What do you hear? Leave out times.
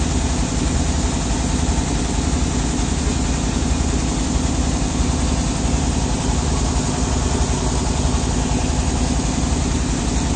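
Sawmill machinery running steadily with no cut being made, an engine idling with an even low throb.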